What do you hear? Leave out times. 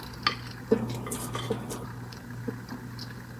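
Spatula scraping thick banana bread batter around the sides of a glass mixing bowl: soft scraping with scattered light clicks and taps of the spatula against the glass.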